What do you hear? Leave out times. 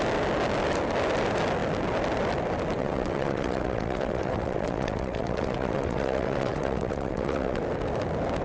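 Steady rush of wind buffeting the microphone on a motorcycle riding at speed in heavy rain, mixed with the bike's running and the hiss of tyres on the wet road.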